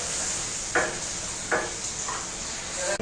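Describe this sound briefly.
Butter sizzling in a frying pan as pav buns toast, with a few soft taps.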